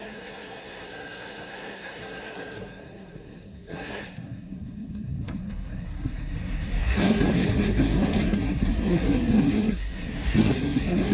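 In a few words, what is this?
steam train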